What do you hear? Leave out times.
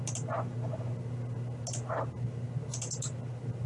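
Computer mouse and keyboard clicks, about a dozen faint, irregular clicks, as a highlighted list is copied and pasted into a spreadsheet. A steady low hum runs underneath.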